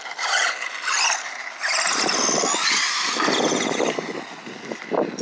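A 1/18-scale Redcat Volcano 18 RC monster truck is driven hard, and its small electric motor and gears give a high whine that rises and falls in pitch. From about halfway in comes a run of clattering knocks as the truck bounces and tumbles on concrete.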